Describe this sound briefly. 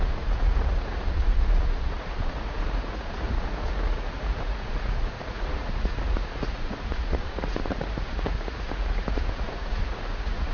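Steady rain falling on surfaces, with many individual drops striking close by and a low rumble underneath.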